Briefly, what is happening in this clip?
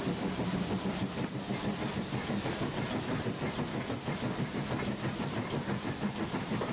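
LMS Ivatt Class 4 2-6-0 steam locomotive No. 43106 working a train along the line: steady exhaust and steam hiss mixed with the running noise of wheels on rail, heard close alongside the engine.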